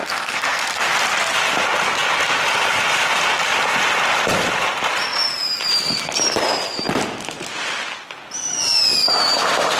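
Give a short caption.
Consumer fireworks going off: a ground fountain's steady hissing, crackling spray, with sharp bangs and pops throughout.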